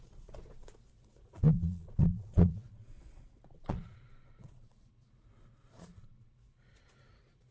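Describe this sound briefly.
Hands handling and opening a hard black trading-card briefcase: scattered clicks and knocks from the case.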